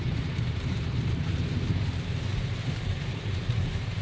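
Heavy rain falling on a moving car's roof and windscreen, heard from inside the cabin as a steady hiss over the car's low, even road rumble.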